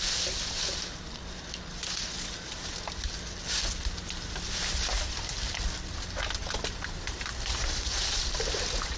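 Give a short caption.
Footsteps crunching through dry leaf litter and cut mangrove brush, with twigs snapping and branches swishing past in irregular crackles.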